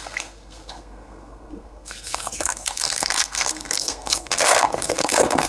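A foil baseball card pack wrapper being torn open and crinkled by hand, starting about one and a half seconds in, with crackling tears that are loudest near the end as the wrapper is pulled away from the cards.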